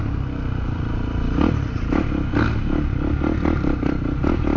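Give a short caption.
Off-road motorcycle engine on a trail, revving up and down over and over as the throttle is opened and closed. Scattered knocks and scrapes from the bike over rough ground are mixed in.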